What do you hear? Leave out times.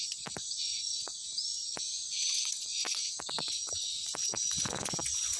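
A steady, high chorus of insects with faint repeated chirps, over crackles and snaps of someone stepping and brushing through dry palm litter and undergrowth.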